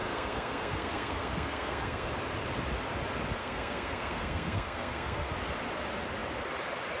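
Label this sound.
freight train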